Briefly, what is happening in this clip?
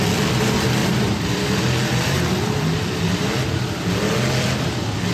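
Several demolition derby car engines running and revving at once, their pitch rising and falling over and over as the cars push and ram each other, with a few short bangs from collisions.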